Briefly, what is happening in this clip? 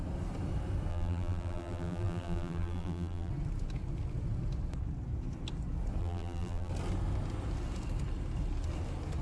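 VAZ 2106 (Zhiguli) four-cylinder engine and road noise heard from inside the cabin, a steady low rumble while the car is driven in third gear.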